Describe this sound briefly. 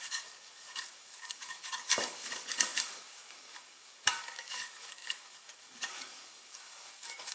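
Spatula scraping and prying at cornbread stuck to a cast iron skillet: irregular scrapes against the pan with sharp knocks.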